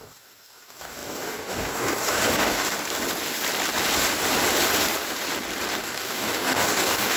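A large tarp being dragged and pulled over a crawler tractor, rustling and crackling in repeated swells, loudest about five seconds in and again near the end.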